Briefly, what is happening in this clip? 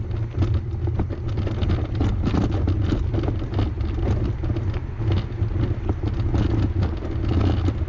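Ride noise of a bicycle rolling along a path, picked up by a camera on the bike: a steady low rumble with many small clicks and rattles throughout.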